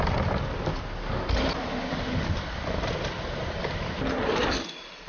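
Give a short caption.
Mountain bike riding a dirt jump line.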